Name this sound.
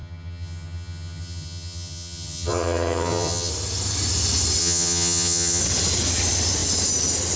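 train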